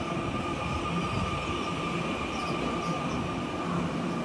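TEMU2000 Puyuma Express electric multiple unit leaving a station and rolling past. Steady wheel-on-rail rolling noise, with a steady high hum over it.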